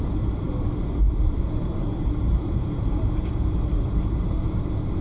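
Cabin noise of a Boeing 757-300 taxiing: the jet engines at low power, a steady low rumble. One low thump about a second in.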